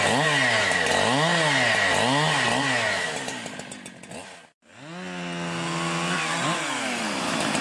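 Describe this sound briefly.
Husqvarna 572xp 70cc two-stroke chainsaw cutting through a log.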